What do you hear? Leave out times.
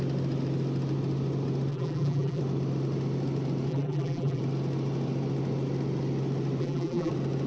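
Helicopter heard from inside the cabin in steady flight: a loud constant low hum from the engine and rotors over a broad rushing noise, unchanging throughout.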